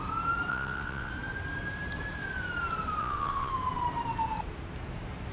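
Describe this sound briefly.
A siren wailing: its pitch falls, rises and falls again in slow sweeps.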